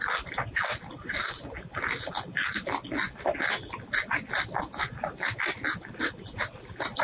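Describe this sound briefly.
Close-miked eating: wet chewing and smacking mouth clicks, with crunchy bites of green vegetable stems, as rice and egg curry are eaten by hand.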